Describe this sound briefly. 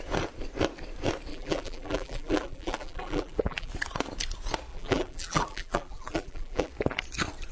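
Frozen shaved-ice slabs flavoured with passion fruit being bitten and chewed: a dense run of crisp crunches and crackles, bite after bite.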